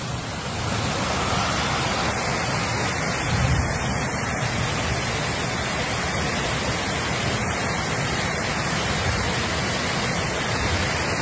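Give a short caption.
Floodwater rushing through a street in a steady torrent.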